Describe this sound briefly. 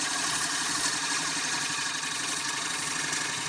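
Bowl gouge cutting the outside of a spinning cherry bowl on a wood lathe: a steady, loud shearing hiss of wood being cut as ribbon shavings come off the tool.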